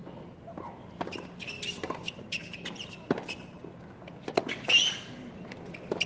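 Tennis ball being bounced on a hard court before a serve, then the serve and a rally: a series of sharp racket strikes and ball bounces. A louder sharp sound comes about five seconds in.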